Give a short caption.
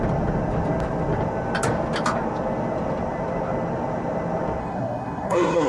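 Tram running along its rails, heard from inside the driver's cab.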